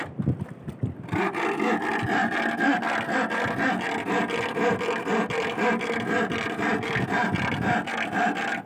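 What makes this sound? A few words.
metal scraping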